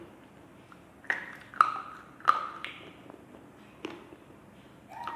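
Slate pencil being bitten: three sharp, crisp snaps about half a second apart, each with a brief ring, then a fourth snap a moment later. Near the end comes a short tone that falls in pitch.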